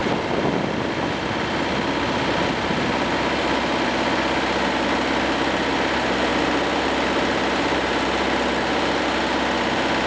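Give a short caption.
Hürlimann D70 vintage diesel tractor engine running steadily as the tractor drives along at a constant pace, heard close up from above the bonnet.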